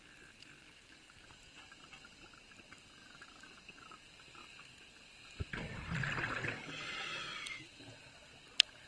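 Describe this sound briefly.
Underwater sound.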